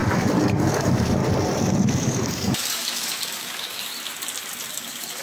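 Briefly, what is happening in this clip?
Loud low rumble of a thunderstorm with rain.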